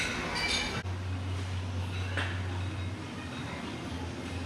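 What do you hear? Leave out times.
Iron weight plates clinking and ringing on a loaded barbell during squats, several short metallic clinks over a steady low hum of gym background noise.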